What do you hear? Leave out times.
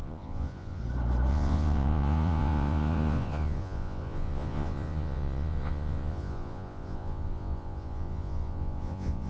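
Honda Gold Wing motorcycle engine accelerating.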